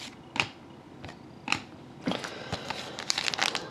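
A few light clicks of cards being handled, then from about two seconds in, the foil wrapper of a sealed hockey card pack crinkling in the hands.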